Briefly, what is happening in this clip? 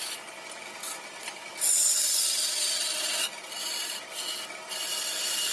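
Hand gouge cutting a large root-ebony vase blank spinning on a wood lathe: a rushing, scraping cut that breaks off and starts again many times.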